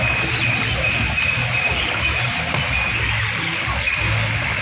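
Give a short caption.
Outdoor river ambience: a high, steady drone of wildlife calls with faint repeated chirps, and scattered sharp knocks.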